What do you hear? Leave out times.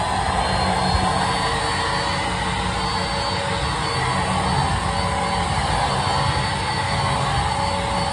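JONR cordless wet-dry vacuum mop running on its mop setting: a steady motor whir with a thin high whine, as the roller head is pushed over a vinyl floor.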